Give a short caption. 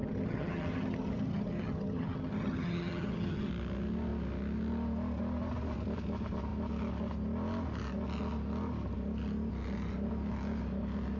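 ATV engine running under throttle.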